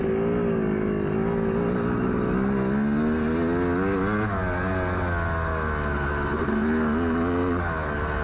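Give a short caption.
A 250 cc two-stroke dirt bike engine under way, its pitch climbing and dropping again and again as the throttle is opened and closed and the gears change.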